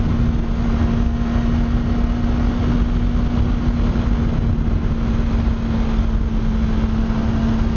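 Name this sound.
motorcycle engine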